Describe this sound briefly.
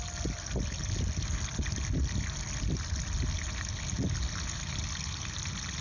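Water spurting and dribbling from the leaking hose fitting at the bottom of a plastic vacuum chicken waterer and splashing onto grass in a steady stream: the fitting has not yet sealed.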